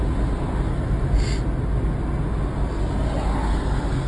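Steady low road and engine rumble of a moving car, heard from inside the cabin. A short hiss comes about one and a half seconds in.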